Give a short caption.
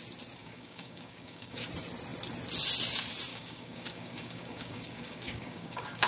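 Kitchen handling sounds around a stainless steel multi-cooker.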